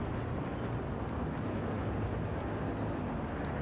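Steady street background noise of road traffic, a low rumble with no distinct events.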